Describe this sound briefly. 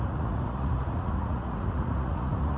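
Steady low hum of an Old Town ePDL 132 kayak's battery-assisted pedal drive pushing the kayak along, with a water rush underneath.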